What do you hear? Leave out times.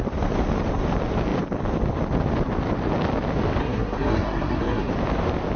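Loud wind buffeting the microphone of a moving car, a dense low rushing noise.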